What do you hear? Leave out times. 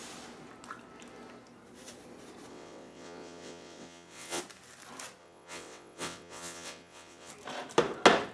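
Kitchen handling noises, with knocks and crinkly clatter as a foil-covered dish is put into a refrigerator.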